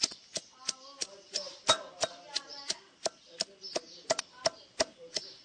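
Pestle pounding soaked chana dal and split urad dal in a stone mortar by hand, in steady strikes about three a second.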